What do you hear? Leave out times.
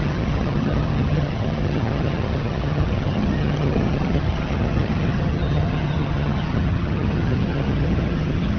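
City street traffic.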